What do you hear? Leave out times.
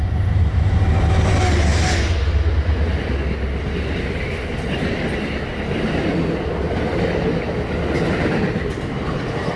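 Amtrak passenger train passing through a station at speed without stopping.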